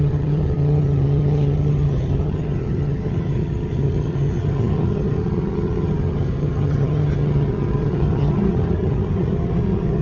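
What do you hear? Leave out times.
Polaris RZR side-by-side engine running and driving along a dirt trail, heard from inside the open cab, its pitch rising and falling as the throttle is worked.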